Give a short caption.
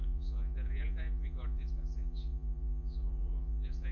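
Steady electrical mains hum in the recording, a loud low drone with a ladder of higher steady overtones and no change in level. Faint, scattered short sounds lie above it.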